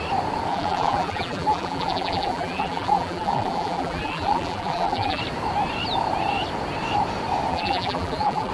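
Wild birds calling: short rising chirps repeated every second or so, with a few rapid clicking trills, over a steady pulsing lower chorus.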